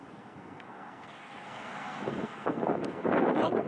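Wind buffeting the microphone over passing road traffic. The rush starts low and builds slowly, then jumps suddenly to a loud, gusty roar about two-thirds of the way in.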